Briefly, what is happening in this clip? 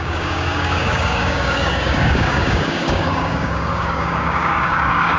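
A 6.7-litre Cummins turbo-diesel idling steadily with its power take-off engaged to drive the boom's hydraulic pump.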